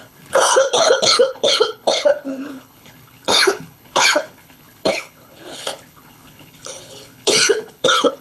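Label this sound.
cough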